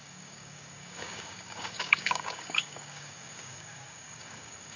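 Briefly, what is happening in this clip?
Steady high-pitched insect drone, like crickets.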